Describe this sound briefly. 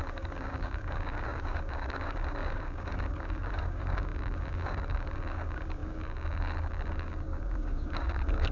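Steady low rumble of wind on the microphone and rolling vibration from a camera riding along pavement, with a faint steady whine.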